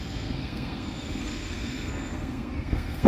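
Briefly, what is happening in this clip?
Steady low rumble of traffic on a city street.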